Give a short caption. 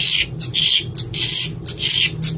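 Scraping and rubbing of batter in a miniature stone mortar: a run of short, quick scrapes, followed later by two sharp clicks.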